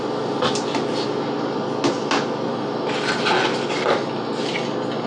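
Small plastic items and cardboard packaging being handled: a few light clicks and taps with a brief soft rustle, the sharpest tap about three and a half seconds in.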